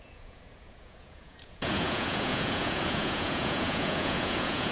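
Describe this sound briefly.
Creek in flood, fast water rushing and churning, heard as a steady, even rush.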